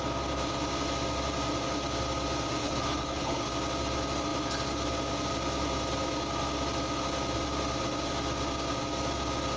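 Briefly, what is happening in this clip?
Siemens Siwamat iQ washing machine running with an empty drum turning at a constant speed, a steady motor whine with a low hum underneath.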